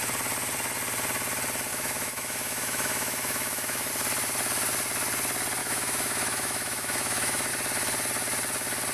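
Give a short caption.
Sawmill saw machine and its drive running steadily, a continuous mechanical drone with many steady tones, while jabon logs are fed through it for cutting.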